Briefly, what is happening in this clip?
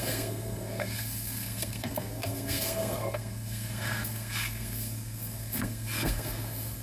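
Clicks and clunks from a Nissan X-Trail's centre console controls worked by hand.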